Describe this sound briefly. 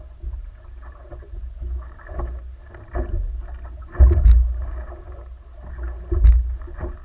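Wooden wa'apa outrigger sailing canoe under way.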